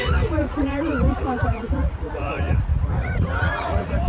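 Indistinct shouting and calling voices of players and spectators across an outdoor playing field, several short raised calls overlapping.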